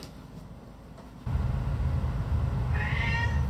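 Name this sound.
cat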